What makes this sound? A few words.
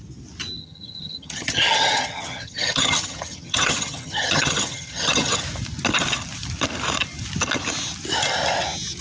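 pick digging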